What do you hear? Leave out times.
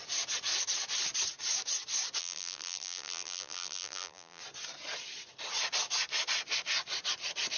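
Sandpaper block rubbing along the edge of a plywood board by hand.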